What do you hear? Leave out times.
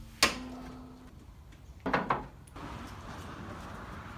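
Pickup truck's hood release being pulled and the hood opened.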